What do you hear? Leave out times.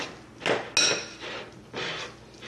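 Metal fork stirring mashed avocado guacamole in a ceramic bowl.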